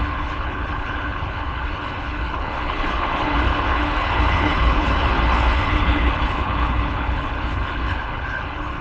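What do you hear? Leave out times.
Motorcycle engine running while riding, heard from the bike itself as a steady low rumble with road noise.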